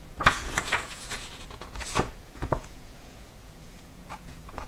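Pages of a paperback manga being turned by hand: several soft papery rustles and swishes, the strongest about half a second in and another around two seconds in.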